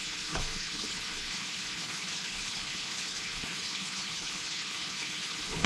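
Diced pork sizzling steadily as it browns in a frying pan, with a single sharp knock near the end.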